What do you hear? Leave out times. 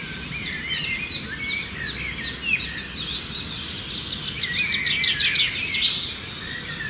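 Many wild birds chirping and calling together.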